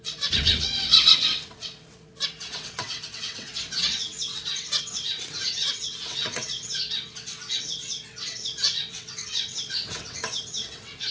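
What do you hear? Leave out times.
Zebra finches bathing in a pet water fountain, splashing and flapping their wings in the water.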